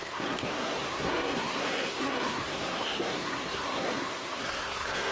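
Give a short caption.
Shallow forest stream trickling over rocks, a steady rush of water with a few brief knocks.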